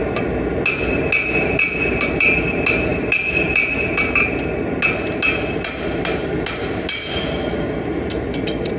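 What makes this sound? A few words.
hammer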